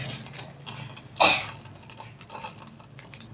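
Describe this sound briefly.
Light, uneven crackling of martabak parcels frying in oil in an aluminium wok.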